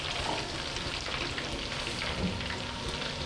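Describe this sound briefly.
Beef meatballs frying in hot oil in a pan: a steady sizzle with a dense crackle of small pops.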